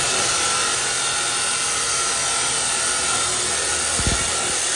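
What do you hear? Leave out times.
Laxton LX249 14-inch (355 mm) abrasive cut-off machine grinding through a 3 mm-wall steel pipe, its brushed motor running steadily under load with a continuous grinding hiss.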